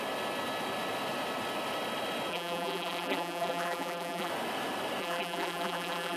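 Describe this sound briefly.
Loud, steady engine drone with several steady whining tones over it, without a break.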